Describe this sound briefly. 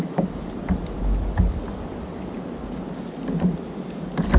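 Water sloshing against a plastic sit-on-top kayak.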